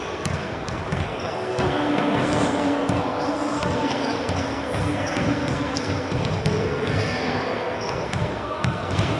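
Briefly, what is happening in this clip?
Basketballs bouncing on a hard court, several at once in an irregular patter, with short high squeaks and a murmur of voices in the hall.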